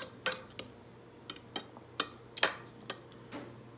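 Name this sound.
cutlery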